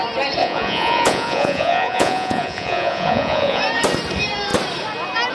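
Firecrackers in a burning Ravana effigy going off in about five sharp bangs, over a crowd's voices and shouting.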